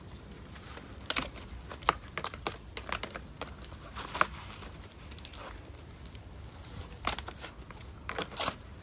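Crinkling and rustling of dry bird-of-paradise trunk sheaths as flexible black irrigation tubing (funny pipe) and wire are worked around the trunk by hand, with irregular sharp clicks and crackles scattered through.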